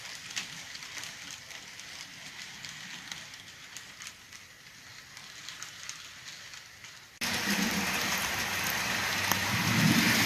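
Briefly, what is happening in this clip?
Model passenger train cars rolling past on the layout track, a faint light clicking and rattling of wheels over the rails.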